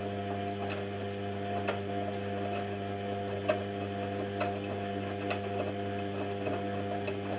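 Zanussi Jet System front-loading washing machine in its wash cycle, the drum turning while the jet system recirculates the water, with a steady hum and light ticks about once a second.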